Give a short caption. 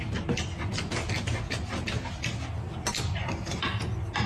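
Eating sounds: scattered, irregular crisp clicks of biting and chewing a hand-wrapped roll, over a steady low hum.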